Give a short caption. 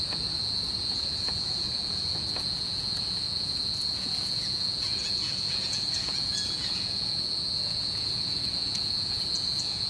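Insects droning steadily at one high pitch, with a fainter higher tone above it, over a low rumble and a few faint clicks.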